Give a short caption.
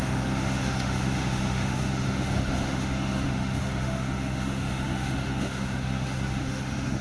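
Kubota DC-35 combine harvester running steadily at full speed while harvesting rice.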